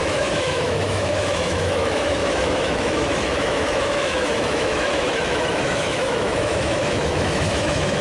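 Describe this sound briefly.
Union Pacific mixed freight train passing at about 48 mph.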